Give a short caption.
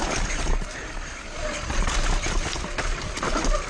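Downhill mountain bike ridden fast over a rough dirt trail: a steady rush of tyre and wind noise on the bike-mounted camera, broken by frequent sharp knocks and rattles as the wheels and suspension hit roots and bumps. The bike's rear hub is failing.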